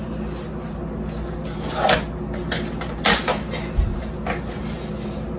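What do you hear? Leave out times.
Plastic cling film pulled from its box and handled over a metal mixing bowl.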